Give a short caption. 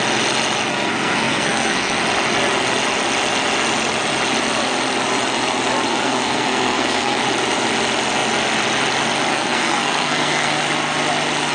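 Engines of old John Deere combine harvesters running steadily at idle, an even drone with no crashes or impacts.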